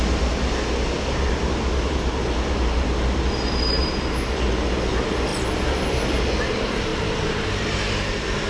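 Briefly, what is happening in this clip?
Steady rumble of city street traffic from the road below.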